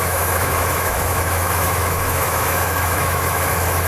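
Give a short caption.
Feed mixer running with a loud, steady low hum as it mixes a batch of ground pig feed.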